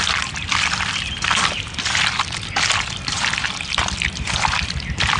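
A hand kneading chopped chicken gizzards with onion, tomato, spices and mustard oil in a steel bowl: repeated wet mixing strokes, about two a second.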